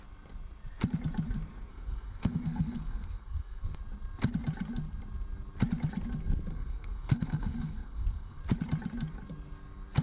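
O.S. GT55 two-stroke gasoline engine on a model aircraft being hand-started by flipping its propeller, about seven flips roughly every second and a half. Each flip gives a sharp click and a brief low churn as the engine turns over without catching.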